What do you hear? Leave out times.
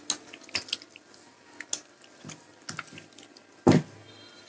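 Hand squishing and kneading raw chicken pieces in a wet yogurt marinade in a pan: faint, irregular squelches and clicks.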